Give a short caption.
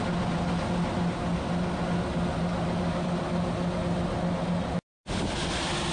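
John Deere combine running while its unloading auger pours shelled corn into a truck: a steady engine and machinery drone with the hiss of falling grain.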